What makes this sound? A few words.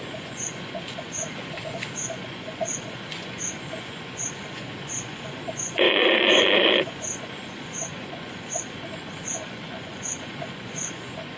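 insects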